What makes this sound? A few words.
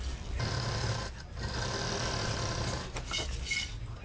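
toy rattle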